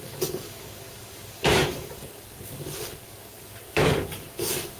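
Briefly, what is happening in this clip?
Stacks of packaging tape rolls set down hard on a table.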